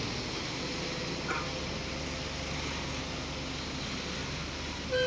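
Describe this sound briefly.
Diesel engine of a Hitachi excavator-based pile-driving rig running steadily, rising and falling in pitch in places.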